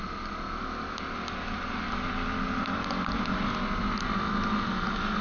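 Motorcycle engine running steadily while riding, with road and wind noise, gradually getting a little louder, and a few scattered sharp ticks.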